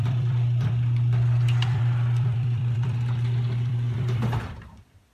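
Craftsman 1/2-horsepower chain-drive garage door opener running as it raises the door: a loud, steady motor hum with irregular clicks from the chain and trolley. It stops abruptly a little under four and a half seconds in, as the door reaches its fully open position.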